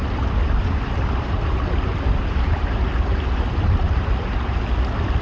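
Steady rush of flowing stream water, with a low, fluctuating rumble underneath.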